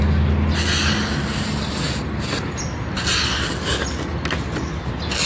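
Plain-edge main blade of a Splitman GHK6 multitool cutting test material in a few drawn strokes, each a hissing scrape of a second or so, with a couple of sharp clicks near the end.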